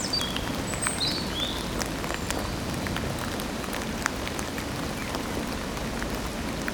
We are here in a kind of special place, as this is an abandoned monks cemetery. On the satelitte view, you can't distinguish it because of the abondant trees. Monks were all working in the school just near (south-west). It was a long time ago. Long... Not so far as numerous people knew them. Today, there's no more anybody to maintain this place. That's sad because there are very-very-very few people knowing this is existing ; simply no more than this, in fact it's sad to say it's an oblivion. Surprisingly, it's also a motivating place as nature is completely free to grow and yell. I was wishing to speak, somewere, about this forgotten monks, without judging their life and their teaching, just because solely everybody merit memory. This place is recorded below a constant quiet rain, mingled with the unceasing trains and frightful planes. A very-very small piece of peace in the midst of life.